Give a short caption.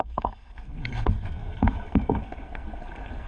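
Underwater sound: bubbling, gurgling water in irregular swells.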